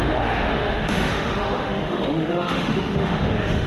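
Badminton rackets striking a shuttlecock: a few sharp hits, one or two seconds apart, over the chatter of many players echoing in a large gym hall.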